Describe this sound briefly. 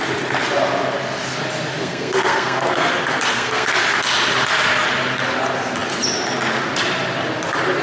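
Table tennis rallies: a celluloid ball clicking back and forth between paddles and the table in quick, regular runs, with a couple of long rallies and short breaks between points.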